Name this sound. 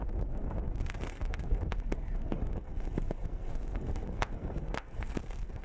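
fireworks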